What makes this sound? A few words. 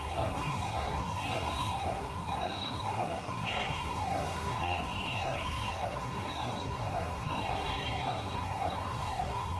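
siren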